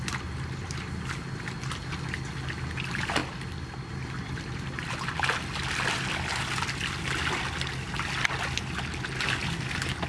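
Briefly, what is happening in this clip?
Trapped tilapia thrashing and splashing in shallow water inside a mesh net trap as it is hauled in, with water trickling and pouring through the mesh.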